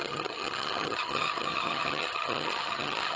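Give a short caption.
Dirt bike engine heard close up from a camera mounted on the bike.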